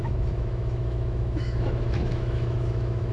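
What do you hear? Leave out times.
Fishing boat's engine running with a steady, even drone, with scattered small clicks and knocks on top.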